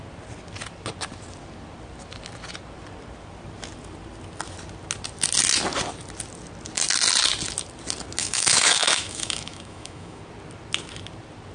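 Hook-and-loop (Velcro) backing of a morale patch being peeled apart three times, each a short rasping rip about a second and a half apart, with faint handling rustles and ticks before and after.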